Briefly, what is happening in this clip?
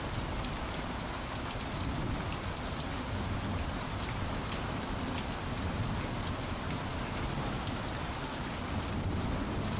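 Steady heavy rain falling on surfaces, with scattered close drop ticks.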